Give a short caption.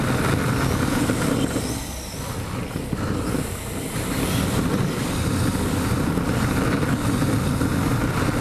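Onboard running noise of a Yokomo DIB 1/10-scale RC drift car, picked up by a camera mounted on its body: a steady whir and rumble from its brushless motor, drivetrain and tyres that dips briefly a few times.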